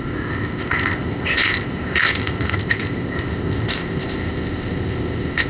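A bird pecking and cracking seed on a wooden feeder tray: a string of sharp clicks and crunches, about half a dozen, the loudest about two seconds in.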